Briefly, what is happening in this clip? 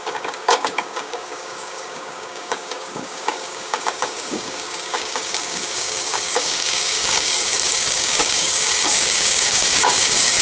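Bok choy sizzling in a frying pan as it is turned with silicone-tipped tongs.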